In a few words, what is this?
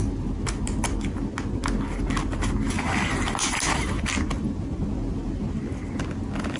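clicks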